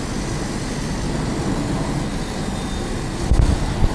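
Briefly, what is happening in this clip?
Laser cutting machine running with a steady mechanical whir as its head travels over the sheet.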